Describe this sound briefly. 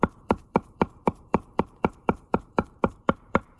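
Hatchet chopping firewood.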